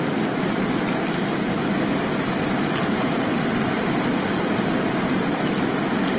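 Steady rush of a river running fast and turbulent through rapids at a bridge.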